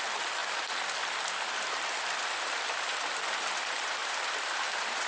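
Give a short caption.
Steady rain falling, an even hiss with a single drop tick now and then.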